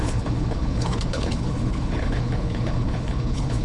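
A few faint, light clicks and taps of a clear plastic card holder being handled and turned in the fingers, over a steady low hum.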